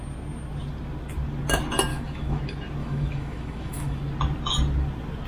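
Dishes and cutlery clinking: several separate clinks of spoons against bowls, over a low steady hum.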